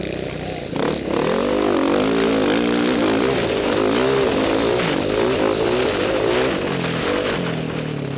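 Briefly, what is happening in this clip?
Off-road dirt bike engine running hard and revving up and down over a sandy track, the pitch rising and falling constantly as the throttle is worked.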